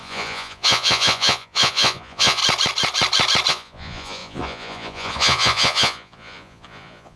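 An M4-style airsoft electric gun, a G&G CM16 Raider L, firing on full auto in four bursts at about ten shots a second. The third burst is the longest, over a second.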